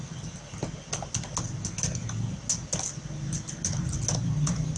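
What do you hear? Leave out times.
Computer keyboard being typed on: a quick, irregular run of light key clicks, over a low murmur in the background.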